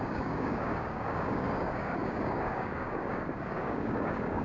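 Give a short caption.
Wind rushing over the microphone of a camera on a moving bicycle: a steady, loud rushing noise.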